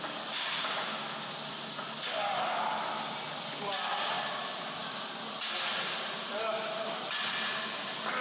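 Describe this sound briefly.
Weightlifter straining through barbell dead squat reps: short voiced grunts.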